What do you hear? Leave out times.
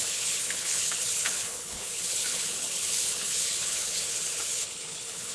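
Thin slices of beef brisket sizzling and hissing on a hot flat-top griddle as a metal spatula turns them.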